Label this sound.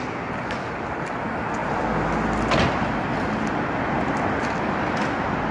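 traffic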